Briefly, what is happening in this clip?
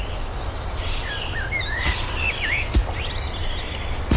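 Outdoor forest ambience: small birds chirping now and then over a low steady rumble, with three short sharp clicks scattered through it.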